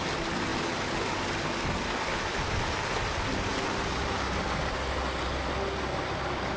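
Steady rushing water, an even loud hiss with no distinct strokes.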